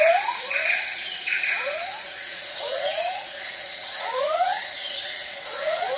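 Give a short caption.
Night-time chorus of calling animals: steady high insect drones.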